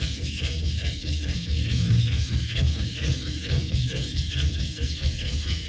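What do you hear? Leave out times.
Flattening plate scrubbed back and forth over a wet Imanishi Bester #1000 waterstone, a steady gritty rubbing, to level a stone whose surface is not flat out of the box.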